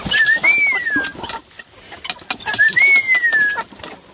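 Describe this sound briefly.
A flock of guinea fowl and chickens feeding on scattered cracked corn: pecking and falling grain make many small clicks.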